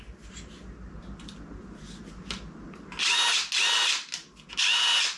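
DeWalt DCF887 brushless impact driver spinning free with no load in three short trigger pulls about half a second each, a steady high whine from the motor, after a few light handling clicks.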